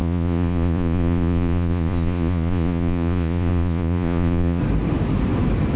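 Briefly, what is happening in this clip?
Steady cabin noise of an Airbus A320 descending on approach: engine and airflow rush heard through the fuselage at a window seat, heaviest in the low end, with a faint steady hum.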